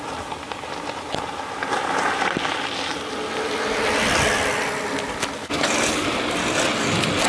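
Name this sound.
bicycle tyres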